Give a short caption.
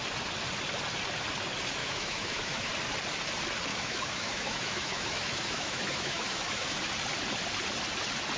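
Small waterfall, running full after rain, pouring off a rock ledge and splashing into a shallow pool: a steady, even rush of falling water.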